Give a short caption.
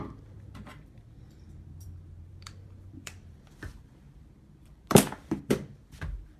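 Sharp handling clicks and clacks as a plastic hand mirror and makeup items are put down.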